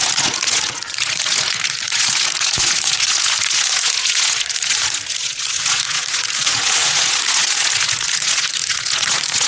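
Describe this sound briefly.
Thin plastic bags being crumpled and crinkled without a break, a dense, uneven crackling rustle.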